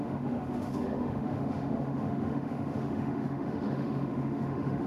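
Potter's wheel running with a steady low mechanical hum while clay is worked on it.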